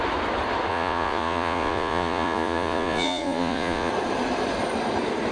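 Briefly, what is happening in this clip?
ER9M electric multiple unit passing close by: a steady loud rumble of wheels on the rails and running gear.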